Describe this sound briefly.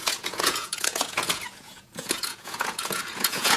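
Packaging being handled.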